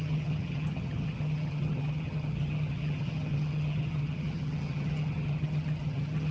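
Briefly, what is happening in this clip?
Cabin noise inside an N700 series Tokaido Shinkansen train running at speed: a steady low rumble with a faint high whine above it.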